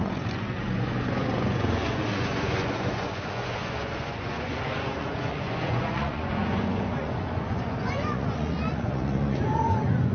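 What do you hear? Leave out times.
Helicopter flying overhead.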